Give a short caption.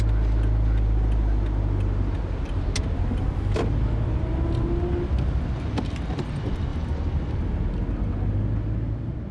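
Road traffic ambience.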